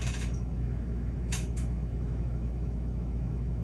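Tomato-based vegetable juice pouring from a glass bottle into a glass measuring cup, with two faint clinks of glass on glass about one and a half seconds in, over a steady low hum.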